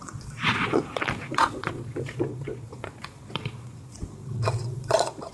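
Light clicks, taps and scraping from spray-paint art tools being handled on a metal refrigerator top, with two sharper clicks a little over a second in, over a faint low hum.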